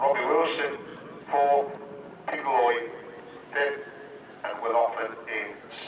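A man talking in short phrases with pauses between them, over a steady background hiss.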